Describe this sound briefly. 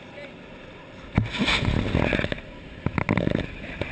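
Handling noise on a GoPro Hero2: irregular knocks, scrapes and rubbing as gloved hands fumble the camera against a ski jacket.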